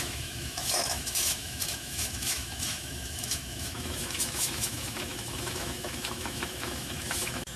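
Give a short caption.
A pasta packet rustles and crinkles as dry whole-wheat spaghetti is tipped into a pan of boiling water.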